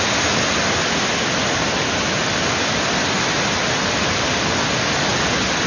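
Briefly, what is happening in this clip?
Muddy floodwater rushing down a swollen river.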